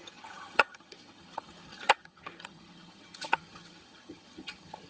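Dogo Argentino puppy chewing and mouthing a plush toy: scattered soft clicks and rustles, with a few sharper clicks, the loudest about two seconds in.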